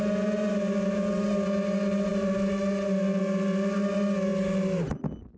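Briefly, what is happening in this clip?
FPV quadcopter's brushless motors and propellers whining at a steady pitch as it flies low.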